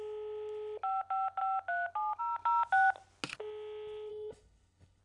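Telephone line: a steady dial tone, then a quick run of about eight touch-tone keypad beeps as a number is dialed. A sharp click follows, the dial tone comes back for about a second, then cuts off.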